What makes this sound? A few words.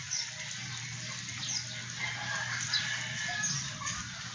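rooster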